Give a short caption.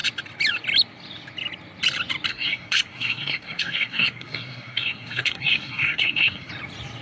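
Small flock of canaries chirping and twittering: quick runs of short, high calls in bursts, with brief lulls between them.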